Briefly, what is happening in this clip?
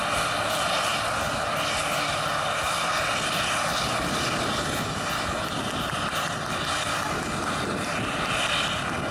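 Claas Lexion 530 combine harvester running under load while cutting and threshing wheat: a loud, steady machinery drone with a constant high whine running through it.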